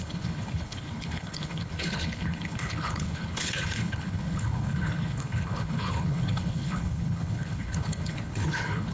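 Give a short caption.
Battered banana fritters frying in hot oil, sizzling softly, with metal tongs clicking against the wok several times.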